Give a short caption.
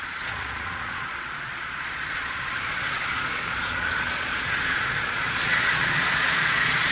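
A BMW F700GS motorcycle on the move in traffic, heard from a helmet-mounted action camera.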